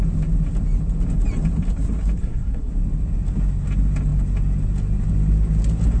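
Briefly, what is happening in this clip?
A car's engine and tyre noise heard from inside the cabin while driving on brick paving, a steady low rumble whose engine note rises and falls with speed.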